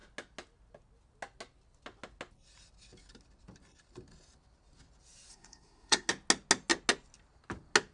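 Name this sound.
wood knocking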